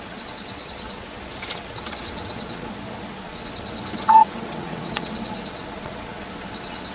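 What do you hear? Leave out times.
Steady high-pitched chorus of insects.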